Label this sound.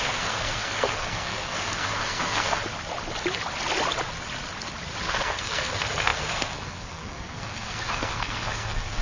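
waves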